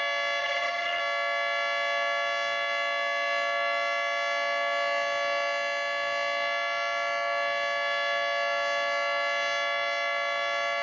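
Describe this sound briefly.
Federal Signal 3T22 outdoor warning siren sounding its steady alert signal: a loud, unbroken chord of several tones holding one pitch without rising or falling. This is the alert tone of a routine monthly siren test.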